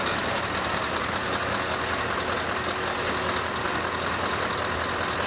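Heavy truck's diesel engine idling steadily close by.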